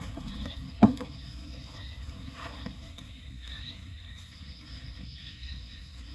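A sharp thump about a second in as a plastic basket of bananas is set down on the ground, and a softer knock a couple of seconds later, over steady insect chirping.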